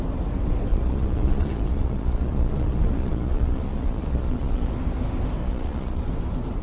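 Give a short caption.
Winter wind blowing snow, a steady deep rushing noise that swells and eases in gusts.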